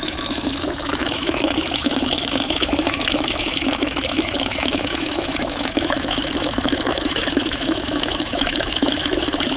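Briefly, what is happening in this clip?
A stream of water from a stone fountain spout splashing steadily into a stone basin.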